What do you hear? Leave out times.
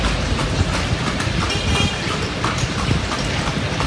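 Horse's hooves clip-clopping on a paved street as a horse-drawn carriage rolls along.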